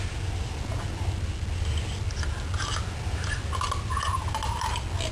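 Condensed tomato soup being emptied from its can into the casserole: faint scattered clicks and scrapes of can and utensil, over a steady low hum.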